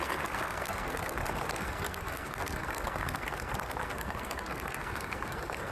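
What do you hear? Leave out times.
Large crowd applauding steadily.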